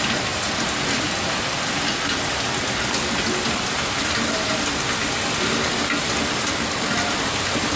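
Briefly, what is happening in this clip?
Steady rain falling, a dense patter of many small drop clicks.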